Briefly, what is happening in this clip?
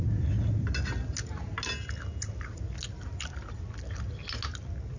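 Boiled snails being eaten: chewing and biting.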